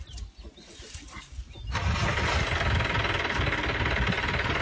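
A vehicle engine starts about two seconds in and keeps running with a low, uneven rumble.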